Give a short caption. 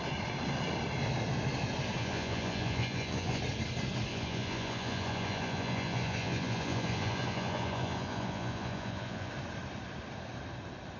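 Freight train of open gondola wagons rolling past at speed: a steady rumble and clatter of wheels over the rails.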